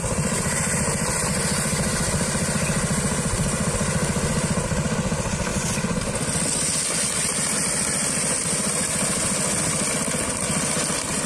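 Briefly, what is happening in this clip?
Rice threshing machine running steadily, its small engine droning throughout.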